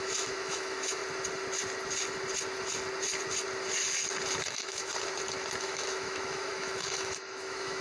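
Furikake shaken from its packet onto a bowl of rice: quick light rattles of the dry granules in the bag, about two to three shakes a second, then a crinkle of the packet about four seconds in and a few softer taps, with one sharp click near the end.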